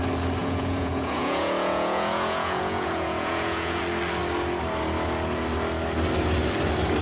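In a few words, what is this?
car engine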